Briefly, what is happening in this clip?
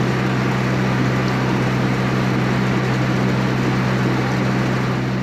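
Motor launch's engine running at a steady cruise, a constant low drone over the rush of water churning along the hull.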